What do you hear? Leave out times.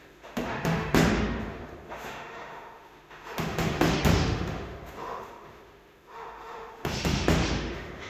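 Boxing gloves striking a heavy punching bag in repeated short combinations, each a quick flurry of three or four blows.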